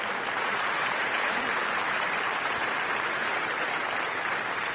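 Large audience clapping steadily together.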